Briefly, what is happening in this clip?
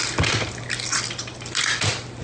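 Homemade borax-and-clear-glue slime with glitter being folded and squeezed by hand, giving irregular wet squelches, pops and sticky crackles, some in louder clusters.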